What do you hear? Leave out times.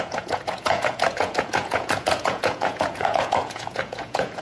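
A spoon beating eggs in a plastic bowl.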